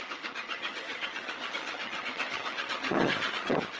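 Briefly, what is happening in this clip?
Peppercorn A1 Pacific steam locomotive 60163 Tornado accelerating hard, its rapid exhaust beats and the train's running noise growing steadily louder as it approaches. Gusts of strong wind buffet the microphone several times with low thumps.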